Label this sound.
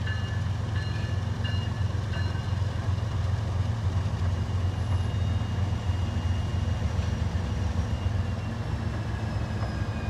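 train horn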